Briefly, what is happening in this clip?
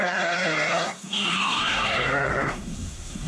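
A flock of ewes and lambs bleating all at once, deeper and higher calls overlapping one after another. The ewes and lambs are calling to find each other after being reunited.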